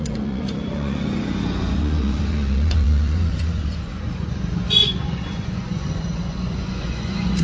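A motor vehicle engine running close by, its low hum swelling to a peak about two and a half seconds in, easing off, then rising again near the end. A short, sharp high-pitched sound comes about four and a half seconds in.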